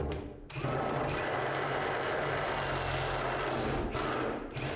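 Ryobi cordless impact driver boring a spade bit through a wooden 2x4 stud, its impact mechanism hammering rapidly under load. A short burst comes first, then a steady run of about three seconds, then a brief final burst near the end.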